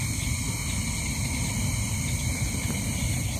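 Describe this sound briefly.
Steady chorus of crickets and other insects, several high trills held level throughout, over a continuous low rumble.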